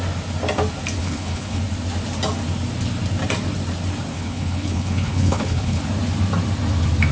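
Litti deep-frying in hot ghee in a kadai: steady sizzling, with scattered light clicks as a perforated slotted spoon moves and turns them in the pan, over a low steady hum.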